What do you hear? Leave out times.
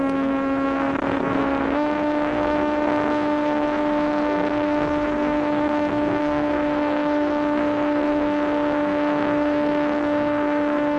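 Electric motor and propeller of an AXN Floater Jet RC plane, heard from on board: a steady whine over hiss.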